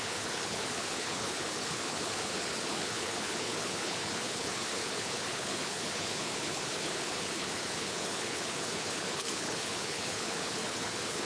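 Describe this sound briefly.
Steady rush of water from a small creek cascade pouring over low rock ledges.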